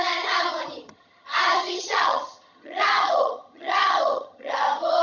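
A group of schoolchildren singing together in unison, in short phrases of about a second with brief pauses between them.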